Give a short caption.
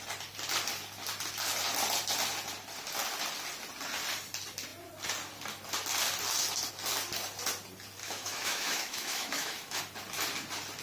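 Crinkling and rustling of small plastic snack pouches being handled and snipped open with scissors, a dense run of crackles that comes and goes. A low steady hum runs under it and drops out a few times.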